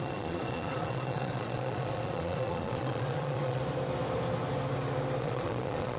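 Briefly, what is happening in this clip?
Metra commuter train approaching and passing close by, bilevel passenger cars rolling past with a steady rumble and bursts of wheel squeal.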